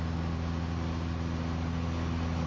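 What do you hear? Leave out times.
Jodel DR1050's flat-four engine opened up to full take-off power, heard from inside the cockpit.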